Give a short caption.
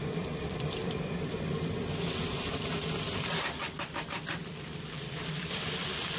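Cauliflower sizzling in hot oil in a large iron kadai, with a steady frying hiss and a metal spatula scraping and clicking against the pan.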